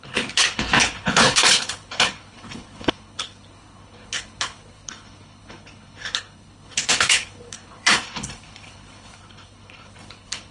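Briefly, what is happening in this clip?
Cordless drill-driver running in about a dozen short, irregular bursts as it backs screws out of a flat-screen TV's sheet-metal chassis, with the clatter of handled parts between the bursts.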